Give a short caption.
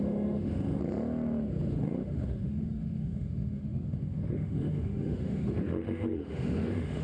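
Can-Am ATV engine working through deep muddy water.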